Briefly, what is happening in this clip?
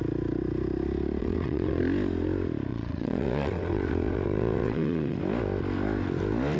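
Motocross bike engine being ridden hard, its pitch climbing and dropping over and over as the throttle is opened and shut.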